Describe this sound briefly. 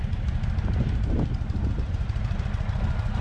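2022 Indian Chief's air-cooled Thunderstroke 116 V-twin idling steadily, a deep, even, pulsing rumble.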